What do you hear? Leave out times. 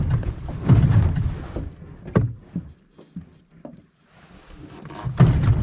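Small tiller outboard motor being pull-started over and over without catching.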